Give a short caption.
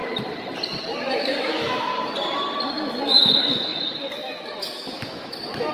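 A basketball bouncing on an indoor court during play, echoing in a large metal-walled hall, with players and spectators calling out.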